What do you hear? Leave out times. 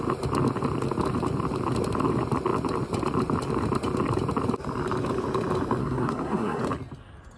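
Stovetop percolator coffee pot bubbling and gurgling as it percolates on a canister camp stove, over the steady hiss of the burner.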